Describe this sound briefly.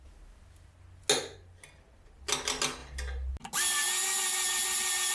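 Light handling and rustling of copper wire with one sharp click.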